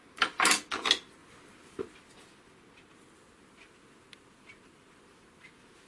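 A quick cluster of clinks and knocks about half a second in, hard tools or pottery being handled at a potter's wheel, with one more knock shortly after and then faint scattered ticks.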